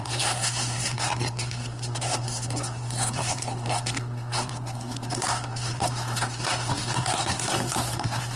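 Small cardboard blind box being torn open by hand: the glued flap peels away, tearing the paper surface of the card, with scraping and crinkling of cardboard and a run of sharp clicks and taps that come thicker in the second half. A steady low hum sits underneath.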